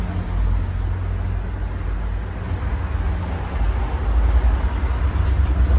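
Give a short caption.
Casablanca California Zephyr 52-inch ceiling fan with four South Seas blades running.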